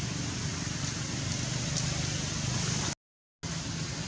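Steady low rumbling background noise that drops out to complete silence for about half a second a little over two and a half seconds in.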